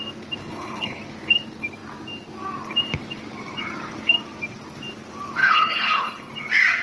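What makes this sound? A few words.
desk fan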